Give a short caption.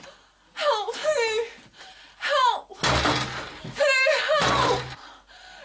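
Heavy blows against a locked wooden plank door, four loud crashes as it is forced open, among high-pitched muffled cries from a gagged woman and a man shouting.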